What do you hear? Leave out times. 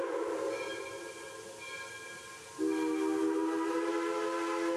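Chime steam whistle of JS-class 2-8-2 steam locomotive No. 8419 blowing for a grade crossing.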